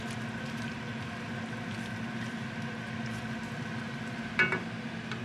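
A pot of chunky vegetable and chickpea chili simmering on a gas stove while a wooden spatula stirs through it, over a steady hiss and a faint low hum. A brief higher-pitched sound comes about four and a half seconds in.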